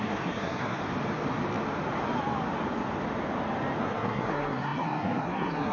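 Steady city street ambience: a hum of road traffic, with faint voices of passersby.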